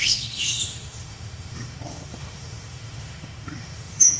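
A young long-tailed macaque screams shrilly for under a second as a bigger monkey grabs it, and gives a short, high squeak near the end.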